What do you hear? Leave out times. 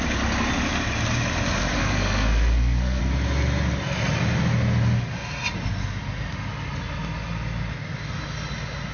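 Scania R420 truck's straight-six diesel running with no muffler: a deep, loud exhaust rumble that climbs in pitch as the truck pulls away.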